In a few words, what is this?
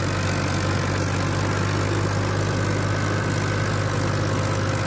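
tractor engine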